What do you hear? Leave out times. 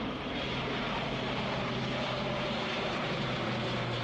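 Airbus A400M's four TP400 turboprop engines with eight-bladed propellers droning steadily as the aircraft flies past.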